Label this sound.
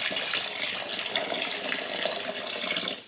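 pouring water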